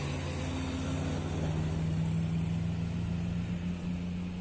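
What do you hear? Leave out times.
Heavy loaded truck's diesel engine pulling up a hill, growing louder as it comes closer.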